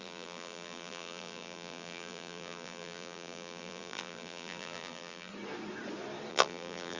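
Belt-driven wood lathe running with a steady mechanical hum, with a single sharp knock about two-thirds of the way through.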